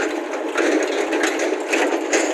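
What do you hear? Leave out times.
Diesel engine of a JCB 3DX backhoe loader running steadily under digging work, with a tractor engine idling alongside.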